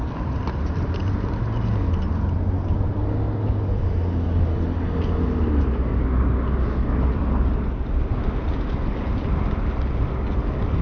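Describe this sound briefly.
An engine running with a steady low drone under a rushing noise that grows slowly louder, and a few small clicks.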